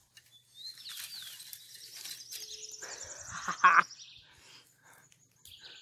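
Birds calling: a few slurred whistles, then a long trilled call that rises and falls. About three and a half seconds in there is a short, loud burst of noise while a hooked traíra is swung out of the pond.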